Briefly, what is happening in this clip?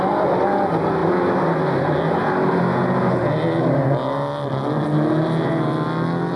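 Several folkrace cars' engines running hard on a dirt track, revving up and down as the cars accelerate and lift off.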